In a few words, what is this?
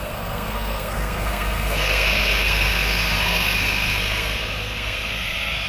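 truck engine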